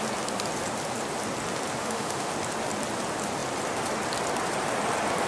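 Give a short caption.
Steady rain ambience.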